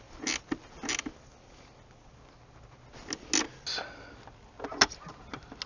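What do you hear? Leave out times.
Small metal parts and tools clinking against the battery terminal hardware as they are handled.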